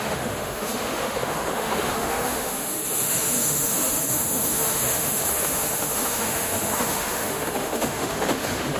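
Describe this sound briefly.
Live steam gauge 1 model locomotive, a BR Britannia Pacific numbered 70013, running past with its coaches: a steady steam hiss with the rattle and clicking of wheels on the track.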